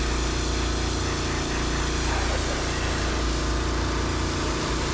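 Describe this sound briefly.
An engine running steadily at a constant speed.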